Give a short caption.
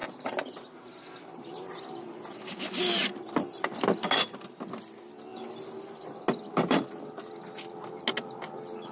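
Irregular clicks, clacks and knocks of a sliding-door rail and metal roller brackets being handled against cabinet door panels on a wooden workbench, with a few louder knocks and short scraping rubs as the panels are moved.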